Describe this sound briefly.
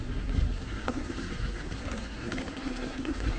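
Water running and trickling steadily, slowly fading away.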